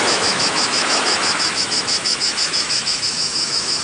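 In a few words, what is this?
waves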